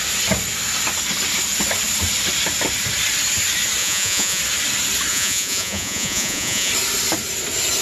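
Steady hiss of a water jet from a brass hose nozzle spraying and splattering across a freezer's evaporator coil fins, washing off built-up ice.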